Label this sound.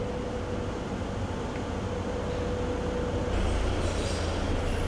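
rally car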